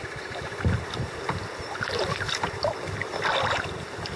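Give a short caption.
Kayak paddle strokes in calm lake water.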